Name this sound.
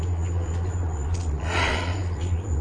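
breathing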